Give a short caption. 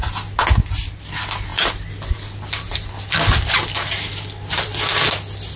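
Plastic shrink-wrap being torn and peeled off a CD case, crackling in short irregular bursts.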